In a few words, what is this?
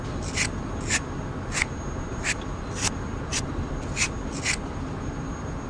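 watermelon rind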